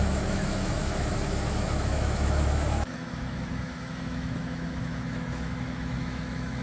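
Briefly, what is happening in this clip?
Rice combine harvester running, a steady engine drone.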